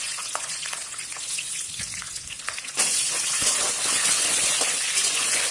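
Whole shallots sizzling in hot coconut oil in a wok, with a metal spatula clicking and scraping as they are stirred. The sizzle gets louder about halfway through.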